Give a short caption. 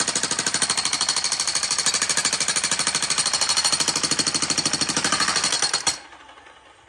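Electric jackhammer hammering rapidly as its chisel breaks out earth and rock in a trench.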